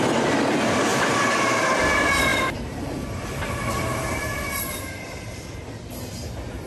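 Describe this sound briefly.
Double-stack intermodal freight cars rolling past: steady rumble and clatter of steel wheels on the rails, with high wavering wheel squeal at times.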